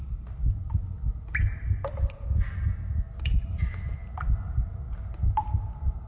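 Low, heartbeat-like throbbing pulses, several a second, with scattered sharp clicks and a few short ringing tones above them.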